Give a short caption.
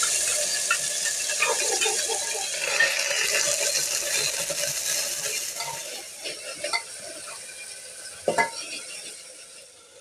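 Hot oil in a cooking pot sizzling loudly the moment something is tipped in from a small cup.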